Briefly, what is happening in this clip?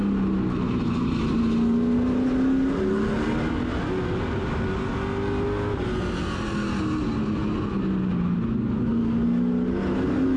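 Pro Truck race truck's engine heard from inside the cab while lapping a short oval.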